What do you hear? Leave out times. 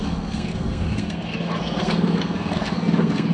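A boat's motor running with a steady drone.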